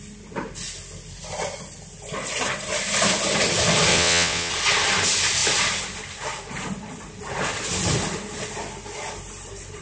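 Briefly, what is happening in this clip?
Link-Belt excavator's diesel engine running steadily while its bucket tears into a wooden house.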